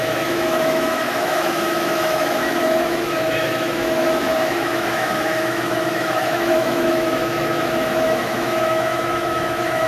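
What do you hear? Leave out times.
Corded electric floor-scrubbing machine running steadily on a wet hardwood floor, its motor giving a constant hum with a whine that swells and fades slightly.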